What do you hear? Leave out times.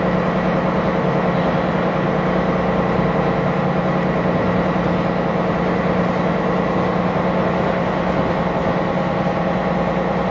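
A ship's diesel engine runs with a steady drone and holds a fixed pitch throughout.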